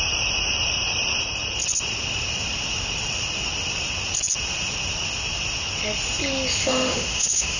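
Three short, high chirps about two and a half seconds apart, typical of an insect such as a cricket, over faint steady background noise.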